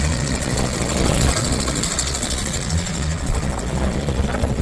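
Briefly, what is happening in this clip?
GMC feed truck's engine idling steadily.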